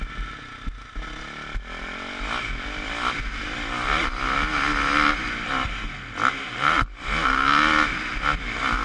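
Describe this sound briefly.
KTM 250 SX-F motocross bike's single-cylinder four-stroke engine revving hard under riding, its pitch repeatedly rising and falling through the throttle and gears, with several brief drops as the throttle is shut. Heard close up from a camera mounted on the bike.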